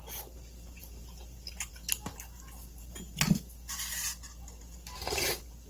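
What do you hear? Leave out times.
Close-up eating sounds: chewing and slurping cold jjapagetti noodles.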